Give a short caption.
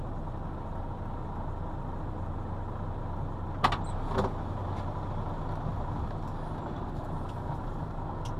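Scania 142M's V8 diesel engine idling steadily, heard from inside the cab, with a few sharp knocks and clicks close by.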